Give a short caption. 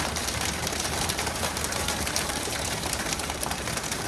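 A boat's engine running steadily under a constant rushing hiss.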